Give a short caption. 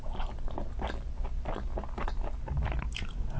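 A person chewing crunchy food close to the microphone: dense, irregular crunching all through.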